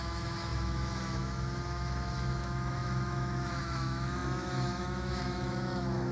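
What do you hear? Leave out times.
Small cordless 12-volt electric grass trimmer running while cutting lawn grass: a steady motor whine that dips briefly in pitch a few times as the head cuts into the grass.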